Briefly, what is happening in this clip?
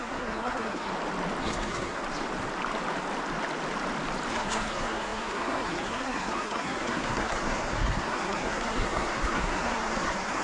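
Shallow creek running over gravel riffles: a steady rush of flowing water.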